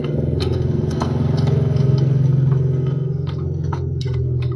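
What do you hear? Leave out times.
Metal clicks and clinks of a steel wrench and a bolt-type puller as the puller is worked to draw a piston pin that has seized from running dry out of a scooter piston, over a steady low hum.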